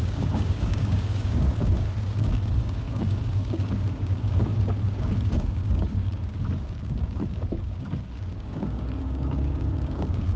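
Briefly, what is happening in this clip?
Inside a car driving on wet streets: a steady low rumble of the car and its tyres on the wet road, with the hiss of rain and spray on the car.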